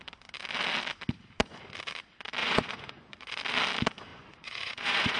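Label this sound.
firework cake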